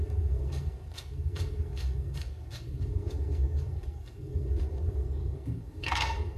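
Light clicks of a wire mesh skimmer against a frying pan as fried gram-flour phulkiyan are lifted from the oil, over a steady low hum; about six seconds in, a louder brief clatter as the skimmer is tipped onto a plate.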